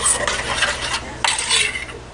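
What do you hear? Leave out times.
A whisk stirring a yogurt-and-buttermilk mixture in a stainless steel bowl, with the wires scraping and clinking against the metal.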